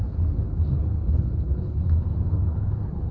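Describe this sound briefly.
Steady low rumble of vehicle engines in slow traffic, heard muffled from inside a car beside a fire engine.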